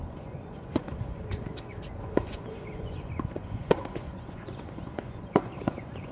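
Tennis balls struck by racquets and bouncing on a hard court: sharp pops at an uneven pace, a bit under one a second, the loudest about three and a half and five and a half seconds in.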